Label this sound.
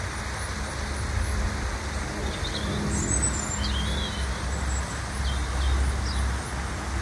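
bird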